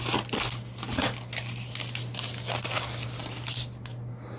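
Plastic snack packets crinkling as they are handled and shuffled in a cardboard box, with a few sharper rustles in the first second or so. It goes quieter near the end.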